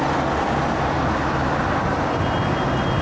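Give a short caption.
Strong wind blowing and buffeting the microphone.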